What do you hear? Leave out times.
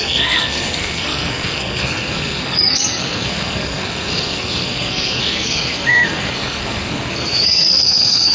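Small songbirds chirping and calling in scattered high-pitched bursts over a steady outdoor background hiss.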